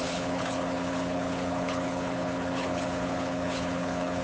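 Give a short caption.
Gasoline wood chipper running at full throttle and shredding branches. Its engine note sags briefly a few times as the wood loads it, over a dense grinding hiss, with a few sharp cracks of wood being cut.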